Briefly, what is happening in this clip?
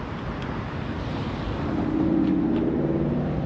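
Car engines heard from the roadside in a string of short clips that cut off abruptly, with traffic noise underneath. In several clips one car's engine note holds steady or climbs in pitch as it drives past or pulls away.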